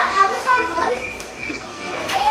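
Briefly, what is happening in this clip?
Children's voices talking and playing in the room, not clear enough to make out words.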